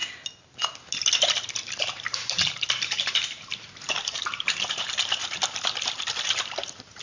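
Amber trigger-spray bottle of mixed body oils shaken vigorously by hand: rapid clicking and rattling of the bottle and sprayer head, with the oil sloshing inside, starting about a second in.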